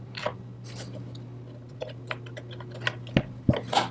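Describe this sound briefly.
Hand work on metal engine parts: irregular clicks, knocks and stretches of scraping as pieces and hand tools are handled.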